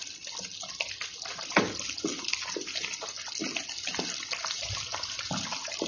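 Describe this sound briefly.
Creamy chicken and mushroom sauce simmering in a pan: a steady sizzling hiss with many small bubbling pops, and a few sharper pops now and then.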